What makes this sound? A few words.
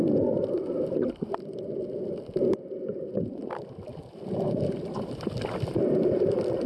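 underwater water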